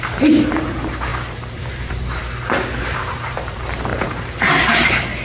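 A dog playing tug with a person on a hard floor: scuffling, a couple of sharp clicks and knocks, and two short vocal sounds, about half a second in and near the end, over a steady low hum.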